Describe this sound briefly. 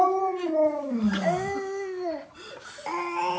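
Drawn-out wailing cries that rise and fall in pitch.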